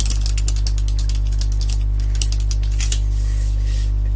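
Typing on a computer keyboard: a quick run of keystrokes, then a few scattered key presses. A steady low electrical hum runs underneath.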